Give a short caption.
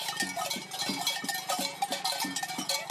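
Many metal cowbells clanking and jangling in an uneven rhythm, shaken by the steps of walking masked Careta carnival figures, who wear bells tied at the waist.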